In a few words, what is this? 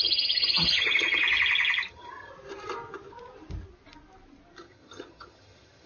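canary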